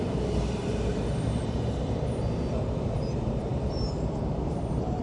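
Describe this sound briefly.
Street traffic noise.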